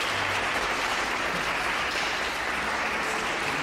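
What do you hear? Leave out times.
Audience applauding steadily, greeting the violin soloist and conductor as they take the stage before the concerto.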